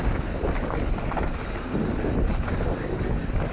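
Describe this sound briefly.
Wind buffeting the microphone of a handlebar-mounted camera on a mountain bike riding fast downhill on a dirt trail, over a steady rumble with many quick rattles from the tyres and bike on the rough ground.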